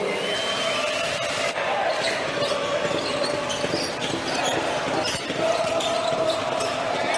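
Live court sound of a basketball game in an arena: a ball dribbled on the hardwood and sneakers squeaking, over a steady crowd din with voices.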